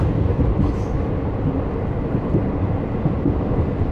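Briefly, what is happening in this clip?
Passenger train running at speed: a steady rumble of wheels on rail with irregular clickety-clack over the rail joints.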